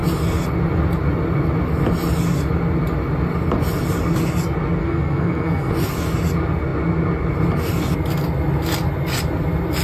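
Kitchen knife cutting through an avocado on a wooden cutting board: short, soft scrapes, coming more often in the second half, ending with butter being scraped across bread. A steady low hum runs underneath.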